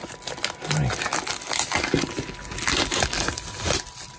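Cellophane shrink-wrap being peeled and torn off a boxed Blu-ray case, crinkling and crackling in irregular bursts.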